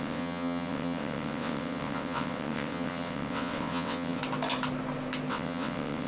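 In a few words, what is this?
computer clicks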